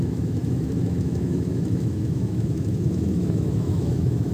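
Several motorcycle engines running together at low speed, a steady low sound with no revving.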